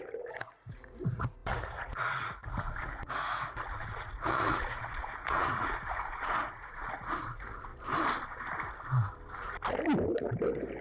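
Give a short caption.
Water splashing and gurgling around a surfboard paddled out through small surf, heard close from a board-mounted camera.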